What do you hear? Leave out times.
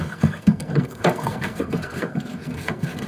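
Sponge scrubbing a stainless steel sink, with scattered knocks and taps against the metal.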